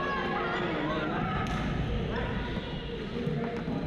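Indistinct voices of many players echoing in a large gymnasium, with one sharp hit about one and a half seconds in and a few fainter knocks.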